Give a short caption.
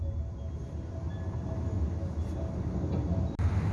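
Road traffic on a busy boulevard.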